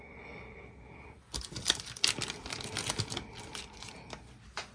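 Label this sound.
trading cards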